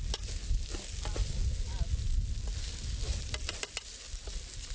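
Rice with diced carrots and green beans frying in a metal pan over a wood fire: a steady sizzle, with sharp clinks and scrapes as a metal spoon and wooden spatula stir it, in clusters near the start and again around three and a half seconds in.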